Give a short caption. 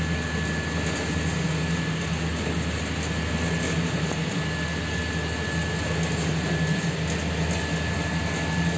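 Detergent bar making machine running with a steady low hum and a thin high whine.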